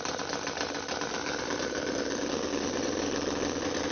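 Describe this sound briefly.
A CISON FG-VT9 9cc model V-twin petrol engine running steadily at a low, even speed.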